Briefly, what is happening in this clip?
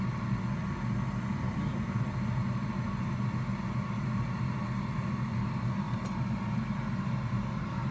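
Steady low machine hum running without change.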